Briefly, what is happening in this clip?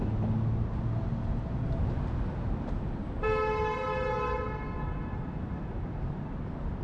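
Downtown street traffic running steadily.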